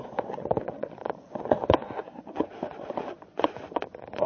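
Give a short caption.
Handling noise: rubbing and rustling on the phone's microphone as it is moved about, with many irregular knocks and clicks.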